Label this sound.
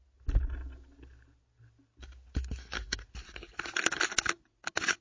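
mountain bike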